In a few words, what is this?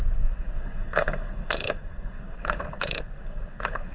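idle air valve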